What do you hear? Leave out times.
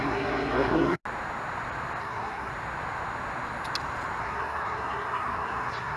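Steady rumble and hum inside an Amtrak passenger car.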